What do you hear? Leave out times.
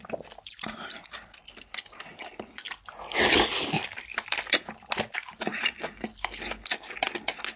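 Close-miked eating: wet chewing and smacking of soft pan-fried sausage and crab stick jeon and kimchi stew, with many small clicks of spoon and chopsticks.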